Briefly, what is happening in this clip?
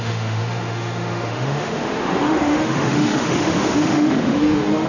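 Twin Mercury Racing 1350 outboard engines driving a powerboat at high speed: a steady engine drone under a rush of wind and water.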